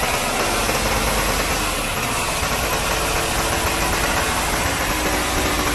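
Isuzu Giga truck's 6UZ1 inline-six diesel engine idling steadily, heard up close in the open engine bay.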